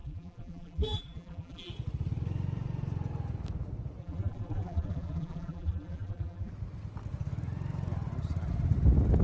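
Motorcycle engine running steadily while riding on a rough dirt road. A horn gives two short beeps about a second in.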